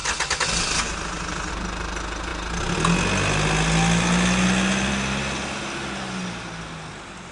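An engine running with a low, steady drone that swells about two and a half seconds in, then slowly fades away.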